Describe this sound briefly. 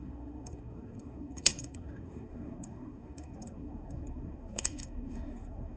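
Guillotine-style pet nail clippers snipping a cat's claws.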